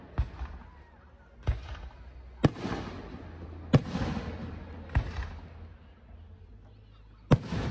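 Aerial firework shells bursting overhead: six sharp bangs over about eight seconds, the loudest near two and a half, three and a half and seven seconds in, each trailing off in a fading rumble.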